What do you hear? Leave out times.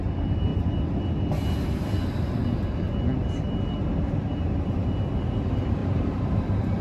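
Steady low hum and rumble of a standing Stadler KISS (ESh2) double-deck electric train's on-board equipment, with a faint high whine that comes and goes.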